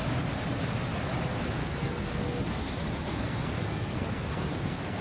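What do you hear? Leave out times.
Iguazú Falls in heavy flow: the steady, loud rushing of falling and churning water from the falls and the fast river below them.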